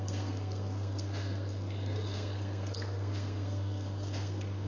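Half a lemon squeezed by hand, its juice dripping into a pan of thin gravy in faint drips and squelches, over a steady low hum.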